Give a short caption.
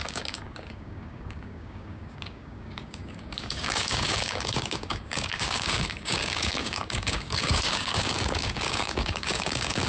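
Clear plastic bag crinkling and rustling as it is pulled off a stainless steel drain strainer.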